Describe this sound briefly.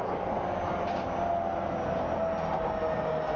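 Running sound inside an E233-series electric commuter motor car: the traction motor and VVVF inverter whine.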